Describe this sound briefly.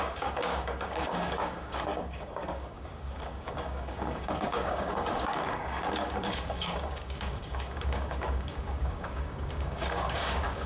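Rawhide lacing being picked loose with an awl and pulled through a rawhide frame drum's lacing: irregular scraping, rustling and small knocks of hide against hide and wood, coming in clusters, over a steady low hum.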